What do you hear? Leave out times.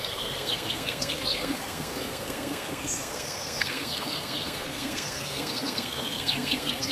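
A rocky stream burbling steadily over and between boulders.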